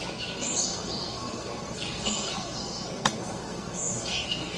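A bird calling three times, about two seconds apart, each call a short high note that arches up and falls, over a steady background hiss; a single sharp click about three seconds in.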